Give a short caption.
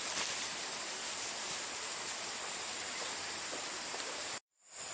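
Insects droning at a steady high pitch.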